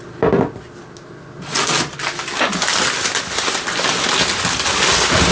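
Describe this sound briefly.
Two short knocks.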